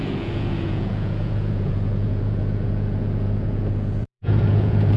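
Pickup truck running, heard from inside the cab as a steady low engine and road rumble. It cuts out abruptly for a moment about four seconds in, then comes back a little louder.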